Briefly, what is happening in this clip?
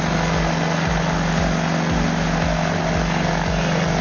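Motorized hang glider trike's engine and pusher propeller running steadily at low power, an even drone that holds the same pitch throughout.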